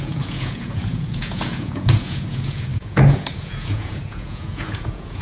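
Bread dough being kneaded by hand on a plastic cutting board: soft, steady squishing and rubbing as the sticky, margarine-enriched dough is pushed and folded. A single sharp knock a little past the middle stands out as the loudest sound.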